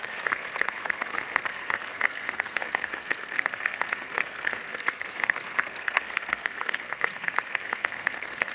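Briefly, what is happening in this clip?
Theatre audience applauding a curtain call: dense, continuous hand clapping that keeps an even level throughout.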